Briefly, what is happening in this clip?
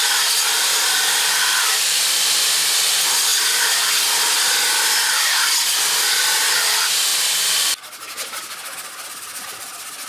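Belt grinder's abrasive belt grinding the bevel of a steel knife blade, a steady hiss.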